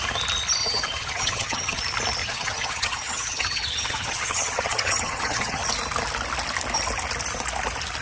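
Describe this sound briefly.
Shallow forest stream trickling over a small log and stones.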